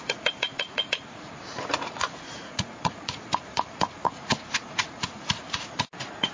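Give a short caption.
Stone pestle pounding in a stone mortar.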